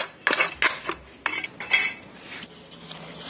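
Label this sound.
trowel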